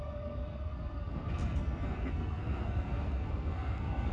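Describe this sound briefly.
JR West 223 series electric train running, heard from the driver's cab.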